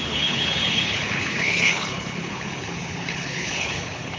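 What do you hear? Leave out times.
Busy street ambience: a steady hum of motorcycle and car traffic with scattered voices of people nearby.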